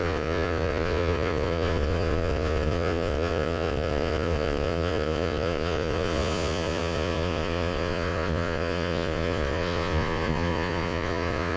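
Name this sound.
diesel engine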